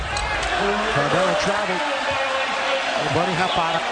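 Basketball broadcast audio: a play-by-play commentator talking over steady arena crowd noise, with a basketball bouncing on the hardwood court.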